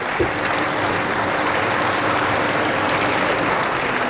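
Parliament members applauding steadily, with a single sharp knock about half a second in.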